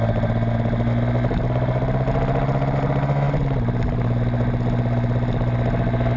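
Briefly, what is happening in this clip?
Engine of a small vehicle heard onboard at speed on a circuit, running under steady load.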